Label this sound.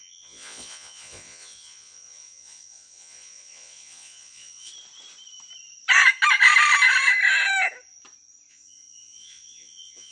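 rooster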